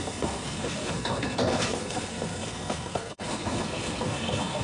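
Egg fried rice sizzling in a wok over a high gas flame while a metal ladle stirs and scrapes it against the pan, with a sharp clack of the ladle on the wok about one and a half seconds in.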